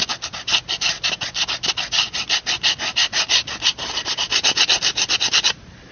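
Sanding block rubbed in quick, even strokes along the edge of a cured resin geode coaster, scraping the rim smooth. The sanding stops about six seconds in, followed by one soft knock.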